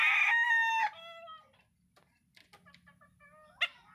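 Ayam Arab rooster (a Silver Braekel type) crowing: a loud crow whose last note drops lower and trails off about one and a half seconds in. A brief sharp call comes near the end.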